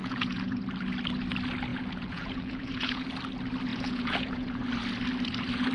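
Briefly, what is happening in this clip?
Choppy lake water splashing and slapping against a kayak's hull as it moves through small wind-driven waves, in irregular splashes, over a steady low hum.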